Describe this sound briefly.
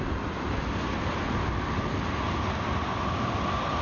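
Freight train of tank cars rolling past close by: a steady rumble of steel wheels on rail, with a faint steady whine running through it.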